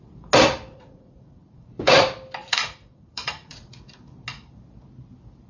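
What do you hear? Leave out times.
Sharp metal clicks and clinks of a tool working the governor gear and shaft inside the open aluminium crankcase of a Predator 212 engine as the governor is pried out.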